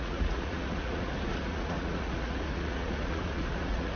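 Steady thunderstorm rain: an even hiss with a few faint, scattered drop ticks.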